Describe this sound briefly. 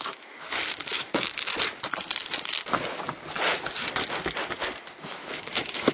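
Reflective bubble-foil insulation window covers crinkling and crackling as they are handled and pressed into a car's windows, a dense, irregular run of crackles and rustles.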